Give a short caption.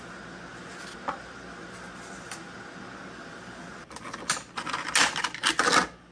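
Cardboard-and-tape body panels of a model RC snowmobile being handled and pulled off its frame.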